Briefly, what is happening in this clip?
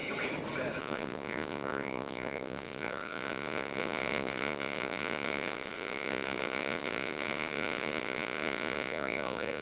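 Sports-radio broadcast audio, cut off above about 4 kHz: indistinct voices under a steady noisy background.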